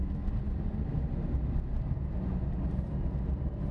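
Cabin sound of a 2023 BAW Pony S electric city car accelerating in sport mode: a steady low road and tyre rumble, with the electric motor's faint whine above it.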